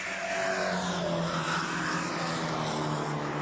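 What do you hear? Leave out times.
Track cars passing at speed on a racing circuit's straight.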